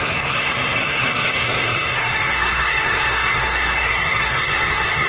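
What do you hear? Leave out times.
xTool D1 Pro diode laser engraver running a cutting job: a steady fan-and-motor whir with faint whining tones.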